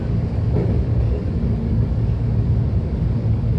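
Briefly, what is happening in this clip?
Hankyu Takarazuka Line commuter train running between stations, heard from inside the car: a steady rumble of wheels on rail with a low hum.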